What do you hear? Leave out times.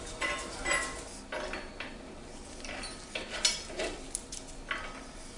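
Steel bolts, nuts and washers clinking as they are handled and set into the holes of a tractor frame rail and cast front bolster.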